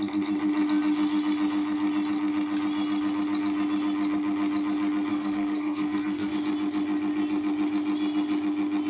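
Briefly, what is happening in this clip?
Baby chicks peeping continuously, a rapid string of short, high chirps, over a steady low mechanical hum.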